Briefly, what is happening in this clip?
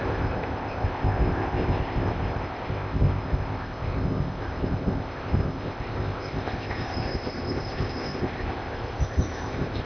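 Steady wind noise on the microphone over a low, distant rumble from a freight train headed by NR-class diesel locomotives approaching from far down the line.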